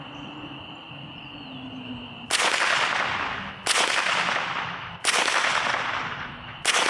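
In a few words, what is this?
rifle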